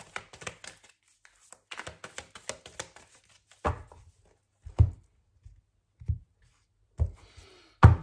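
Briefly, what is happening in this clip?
A deck of tarot cards being shuffled by hand: quick runs of papery flicks and clicks in bursts.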